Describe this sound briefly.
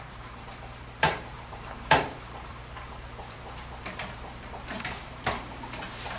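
Irregular sharp knocks and clicks from cats moving about a wooden cat tree with sisal-wrapped posts.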